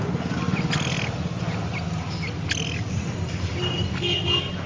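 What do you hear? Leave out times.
Grey francolins giving scattered short, high chirps and calls, over a steady low hum.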